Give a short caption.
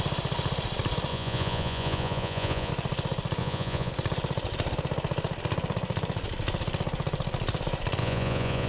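Briggs & Stratton 6.5 hp Intek OHV single-cylinder engine of a homemade mini bike running under way, with a rapid steady pulsing. Its note shifts up and down several times as the throttle is worked.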